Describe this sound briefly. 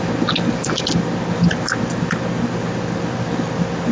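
Close-miked chewing-gum mouth sounds.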